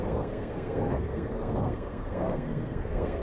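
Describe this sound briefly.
Wind buffeting the microphone, with rumbling road noise, from a camera moving along an asphalt road; a few sharp jolts and swells break up the steady rumble.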